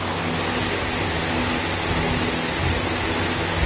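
Steady background hum and hiss of an empty stadium's ambient sound, with no crowd noise.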